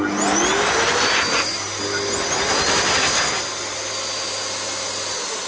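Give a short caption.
World Dryer Airforce high-speed hand dryer starting suddenly and blowing hard.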